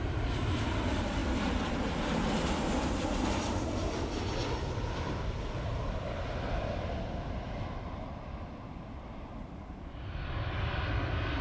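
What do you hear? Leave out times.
Jet airliners on landing approach passing low overhead.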